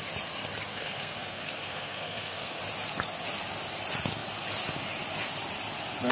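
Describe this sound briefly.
Steady, high-pitched insect chorus, with a few soft footsteps on the grassy path.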